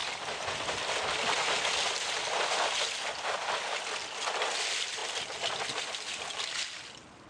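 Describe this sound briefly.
Dry brown compost material being dumped and spread onto a compost pile.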